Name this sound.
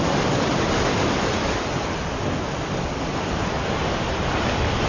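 ocean waves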